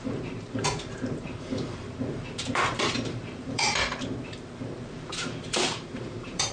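Metal kitchen tongs clinking against the slow cooker's crock and the foil-lined sheet pan as braised short ribs are lifted out and set down: about ten sharp, irregular clinks.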